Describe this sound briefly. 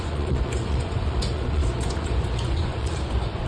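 People eating a meal of roti, rice and egg curry: chewing and many scattered small clicks and taps of food and plates, over a steady low hum.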